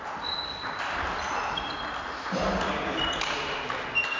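Table tennis ball clicking back and forth off rubber paddles and the table during a doubles rally, with a few short high squeaks of shoes on the wooden floor.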